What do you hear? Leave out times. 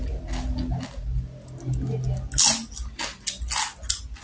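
Chewing and crunching of crispy fried batagor (fish dumplings and tofu) in peanut sauce, eaten from a spoon. Irregular short crunches and mouth noises.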